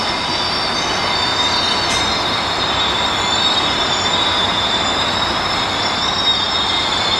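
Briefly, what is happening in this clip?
Train wheels squealing on the rails, several high, wavering squeal tones held over a steady rumble of rolling stock.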